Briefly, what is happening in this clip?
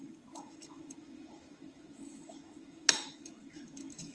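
Metal hook pick and tension wrench working the pins of a euro cylinder lock: faint scattered ticks.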